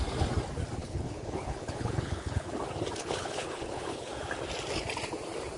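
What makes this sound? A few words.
wind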